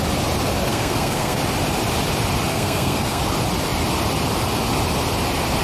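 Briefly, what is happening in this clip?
Floodwater discharging through a dam's opened spillway shutters: a steady, loud rush of churning water.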